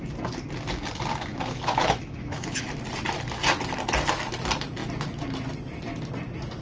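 Crinkling and tearing of a trading card pack's wrapper as it is ripped open and peeled off the cards: a quick, uneven run of crackles.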